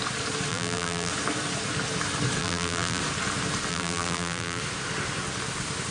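Bhatura (maida dough bread) deep-frying in hot oil in a pan: a steady sizzle that does not let up. The oil is hot enough to puff the bread.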